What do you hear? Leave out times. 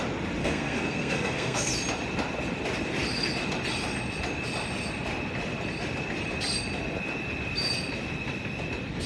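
R142 subway train approaching and running through an elevated station without stopping.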